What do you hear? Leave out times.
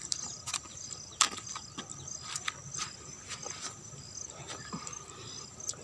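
Insects chirping steadily in high, thin trills.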